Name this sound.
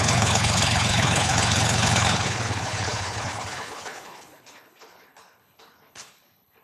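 tractor engine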